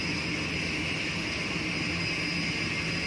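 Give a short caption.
Cessna 208 Caravan's Pratt & Whitney PT6A turboprop engine starting up.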